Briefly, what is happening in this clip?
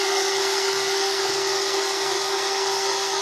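Stepper motor of a home-built PIC-controlled coil winder whining as it spins the bobbin.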